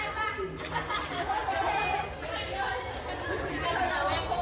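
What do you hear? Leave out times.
Overlapping chatter of several people in a large, echoing hall.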